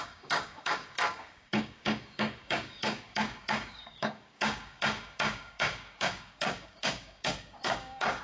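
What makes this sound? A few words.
hammer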